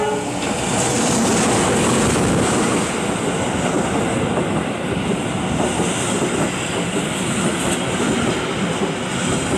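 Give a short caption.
A diesel-hauled Argo Parahyangan passenger train approaches and passes close by. Its horn sounds in several blasts, and a single shrill high whistle is the loudest sound.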